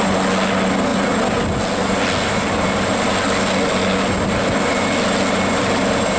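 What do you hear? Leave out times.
AgustaWestland AW139 helicopter running on the ground with its twin turboshaft engines and rotors turning: a steady, unchanging rotor and engine noise with a thin high turbine whine over it.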